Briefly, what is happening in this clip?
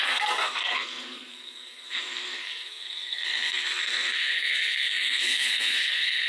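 Metal spatula scraping and clattering against a metal wok while stirring pork with shrimp paste and tomatoes.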